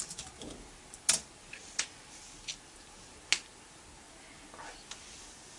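Typing on a Sony VAIO laptop keyboard: a quick run of key taps at the start, then single sharper key clicks spaced roughly a second apart, two of them louder than the rest.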